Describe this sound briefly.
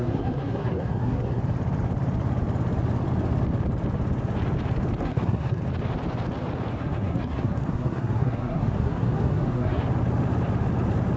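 Motorboat engine droning steadily at constant speed, with wind buffeting the microphone.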